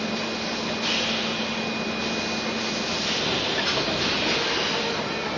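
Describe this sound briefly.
DKW12T six-head extrusion blow molding machine running in production: a steady mechanical noise with a faint hum.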